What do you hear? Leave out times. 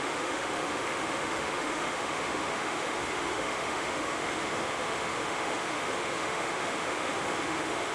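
Richpeace 20-head flat embroidery machine stitching at 1200 RPM, all heads running together in a steady, even mechanical clatter and hum.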